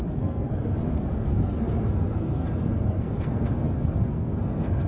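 Steady low cabin noise inside an Airbus A350-900 on final approach, from its Rolls-Royce Trent XWB engines and the airflow over the extended flaps, with a few faint ticks.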